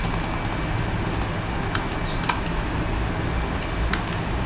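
Irregular clicks from a computer mouse and keyboard, in small clusters, over a steady low background hum.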